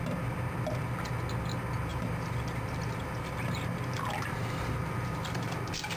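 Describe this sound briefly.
Squeeze wash bottle squirting a jet of rinse liquid into a glass beaker to wash out dark residue.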